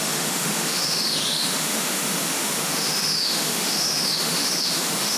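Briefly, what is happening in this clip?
Bird calls.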